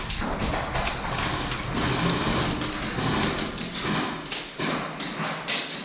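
Hurried footsteps and handling knocks as an airsoft player moves through tiled rooms carrying a rifle: a string of irregular thuds and taps with the rattle of gear.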